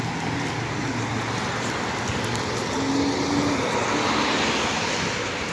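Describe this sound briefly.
Street traffic: a low, steady engine hum from road vehicles.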